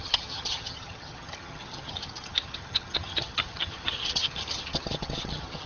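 Beagle's claws ticking irregularly on a tiled patio as it walks and sniffs about, with a few duller knocks about five seconds in.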